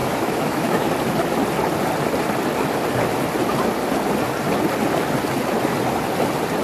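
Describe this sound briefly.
Mountain stream rushing and splashing over rocks in a small cascade: a steady, loud rush of water.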